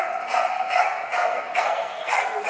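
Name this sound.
dog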